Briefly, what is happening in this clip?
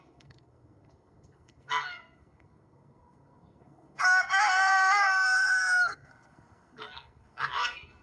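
Domestic geese honking again and again in short calls.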